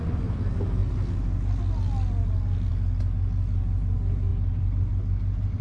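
Steady low rumble of a vehicle engine running while moving, with wind on the microphone. It cuts off suddenly near the end.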